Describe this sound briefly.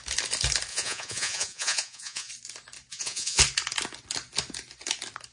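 Foil wrappers of 2023 Panini Score football card packs crinkling and crackling as they are handled.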